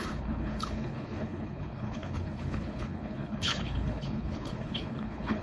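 A person biting into and chewing a sauce-dipped birria taco: a few scattered soft wet clicks over a low steady hum.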